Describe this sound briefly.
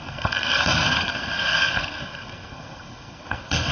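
Aerial firework shells bursting.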